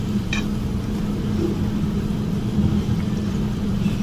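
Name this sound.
hum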